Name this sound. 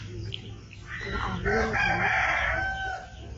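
rooster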